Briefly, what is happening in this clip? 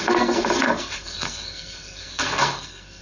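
Light clinks and knocks of crockery and cutlery on a kitchen counter while soup bowls are garnished.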